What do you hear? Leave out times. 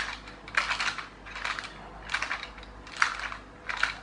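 Plastic gear train of a clockwork toy tractor's motor turned by hand through its wheel.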